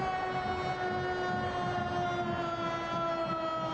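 Ice hockey arena goal horn sounding one long, unbroken blast whose pitch sinks slowly, marking a goal, over the noise of the crowd.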